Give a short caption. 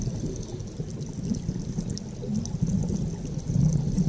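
Scuba diver breathing through a regulator underwater.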